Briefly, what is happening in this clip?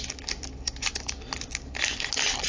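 Foil Pokémon TCG booster pack wrapper crinkling as it is handled and torn open.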